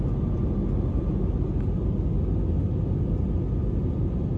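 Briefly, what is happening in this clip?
Steady cabin noise of an Airbus A320-family airliner in its climb after take-off: a loud, even low rumble of the engines and rushing air.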